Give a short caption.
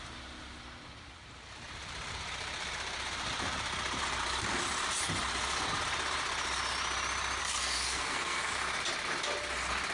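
Peterbilt side-loader garbage truck running its engine and hydraulics as its Autoreach automated arm lifts a cart, dumps it and sets it back down.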